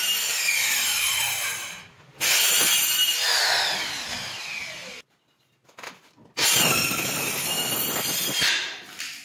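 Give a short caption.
Hand-held electric circular saw cutting through a large white panel: a short burst.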